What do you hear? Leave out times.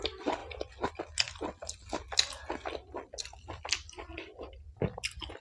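Close-miked chewing and biting of chole bhature (fried bread with chickpea curry) and raw green chilli: a dense, irregular run of wet smacks and sharp crunches.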